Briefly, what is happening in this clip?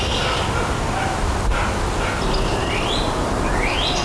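Outdoor ambience: small birds chirping, several short rising calls, over a steady low rumble.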